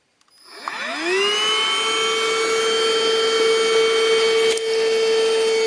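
National NH-VS1515 cordless stick vacuum's motor starting about a second in, its whine rising in pitch as it spins up, then running at a steady pitch with rushing air as it sucks up dirt. A single brief click near the end.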